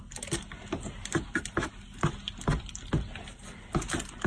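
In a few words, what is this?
spatula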